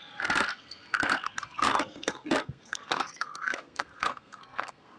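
Close-mouthed eating sounds: a brittle white stick being bitten and chewed, giving a string of sharp crunches about one and a half a second, fainter near the end.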